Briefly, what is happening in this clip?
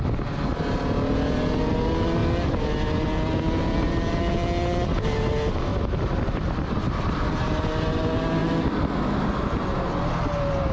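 Motorcycle engine accelerating hard again and again, its pitch climbing through each gear and dropping back at each shift, over a steady rush of wind and road noise.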